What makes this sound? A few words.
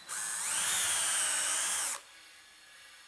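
drill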